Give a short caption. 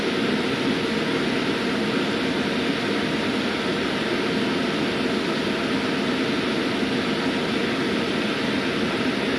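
EMotorWerks SmartCharge-12000 EV charger running under load while charging a battery at about 23 amps. It gives a steady rushing noise with a faint steady hum.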